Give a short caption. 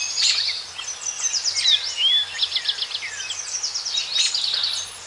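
Several birds calling and singing.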